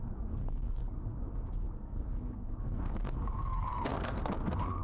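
Loud road rumble inside a moving car, then about three seconds in a sharp bang and, a second later, a loud crash with a ringing tone as a truck's runaway wheel and tyre strike the car. The sound cuts off abruptly near the end.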